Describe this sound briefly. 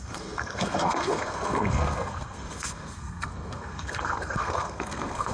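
Kayak paddle strokes in calm river water.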